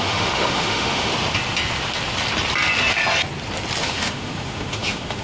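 Rustling, scraping and light knocks of a hunter climbing a tree into his tree stand, with a louder scrape about two and a half seconds in.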